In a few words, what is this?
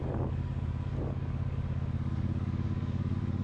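vehicle engine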